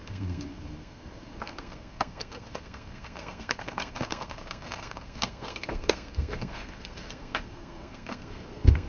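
Clear plastic packet of dried pressed flowers crinkling as it is handled and opened, in scattered small crackles and clicks, one sharper crackle a little past the middle.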